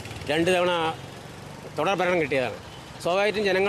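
A man speaking Malayalam in three short phrases, over a steady low engine hum of vehicles.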